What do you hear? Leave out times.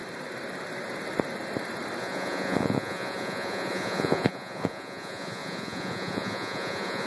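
An unpowered MARTA rapid-transit rail car rolling slowly along the shop track as it is moved.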